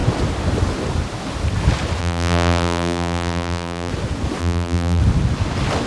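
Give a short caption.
Wind buffeting the microphone over the rush of waves around a sailing yacht under way at sea, a dense gusty noise with a heavy low rumble.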